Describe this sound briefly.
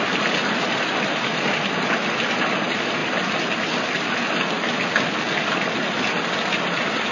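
Steady rushing water noise, even throughout, with a few faint ticks.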